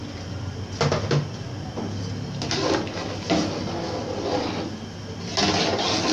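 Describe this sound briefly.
Metal ladle stirring rice into boiling stock in a large aluminium pot, knocking and scraping against the pot several times with liquid sloshing.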